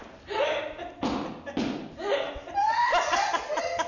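A woman laughing hard in repeated bursts, with breathy gasps in the middle and higher-pitched, louder laughter near the end.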